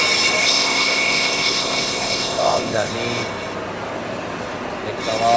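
Brake lathe facing a brake disc: the cutting tool on the spinning cast-iron disc gives a steady, high metallic squeal made of several held tones. The highest part of the squeal drops out for about a second and a half around three and a half seconds in, then returns.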